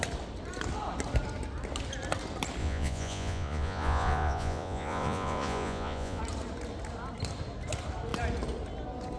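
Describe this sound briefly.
Badminton rackets striking a shuttlecock, with sharp clicks scattered through.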